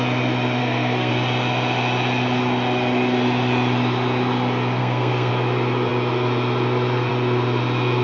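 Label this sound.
engine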